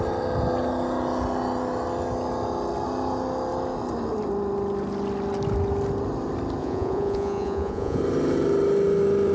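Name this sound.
RC car motor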